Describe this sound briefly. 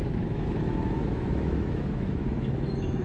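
Wind rushing over the microphone of a cyclist's camera while riding along a road, mixed with motor traffic.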